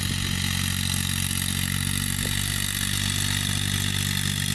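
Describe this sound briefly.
Fiat farm tractor's diesel engine running steadily under load as it works across the field, growing louder as it comes closer.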